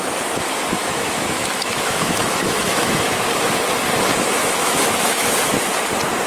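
Atlantic sea surging and foaming over the rocks: a steady rushing wash of breaking surf.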